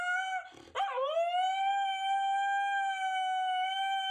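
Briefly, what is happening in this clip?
Husky howling.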